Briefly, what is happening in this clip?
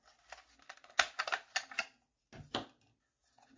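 Plastic battery compartment cover being pried and slid off the back of a Maisto Tech RC remote-control transmitter.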